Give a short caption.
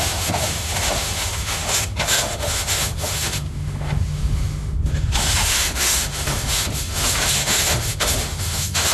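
Brush scrubbing the fibrous insulation pad under a pickup's hood: a steady run of scratchy back-and-forth strokes.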